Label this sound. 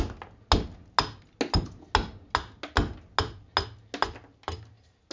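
hatchet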